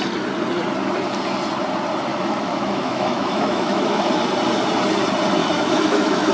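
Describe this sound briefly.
Road traffic on wet asphalt: truck and car engines running as they approach, with tyre noise from the wet surface. The sound changes abruptly a few times.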